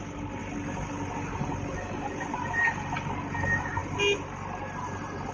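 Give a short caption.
JCB 3DX backhoe loader's diesel engine running steadily while the machine loads a tipper truck.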